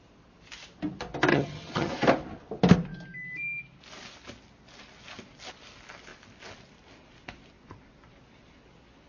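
A baking tray clattering into a Hitachi MRO-S1KS microwave oven, the door shut with a thunk, then three short beeps rising in pitch from its keypad as the 15-minute bake is set. Plastic wrap rustles afterwards.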